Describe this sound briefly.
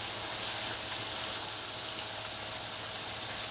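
Steaks sizzling in a hot grill pan, a steady even hiss as olive oil is poured over them, with a constant low hum beneath.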